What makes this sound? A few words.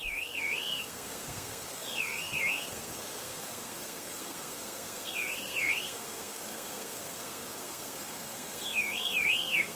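songbird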